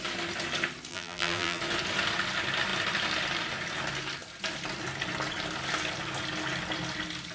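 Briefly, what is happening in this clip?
Kitchen tap running into a stainless steel sink, splashing over hands and brass cartridge cases as the cases are rinsed.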